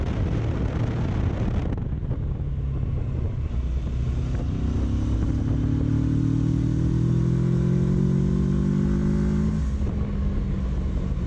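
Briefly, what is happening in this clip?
Kawasaki Versys 650's parallel-twin engine running under way.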